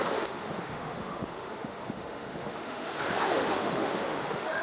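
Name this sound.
surf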